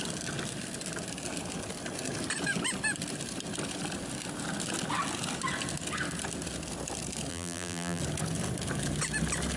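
Hard plastic wheels of a Little Tikes Cozy Coupe ride-on toy car rolling over asphalt: a steady rolling noise with constant small clicks and rattles.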